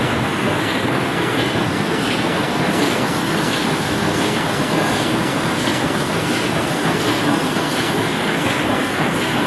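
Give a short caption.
Heidelberg 28×40 sheet-fed offset printing press running: a steady mechanical clatter with faint repeated clicks.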